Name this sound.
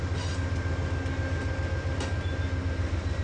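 diesel locomotive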